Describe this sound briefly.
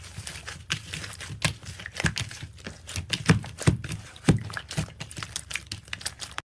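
Hands squeezing and pressing slime, much of it packed with foam beads, giving a run of irregular crackles and clicks.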